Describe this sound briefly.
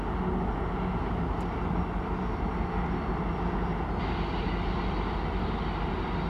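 Lead diesel-electric locomotives of a Union Pacific freight train passing, their engines running with a steady drone.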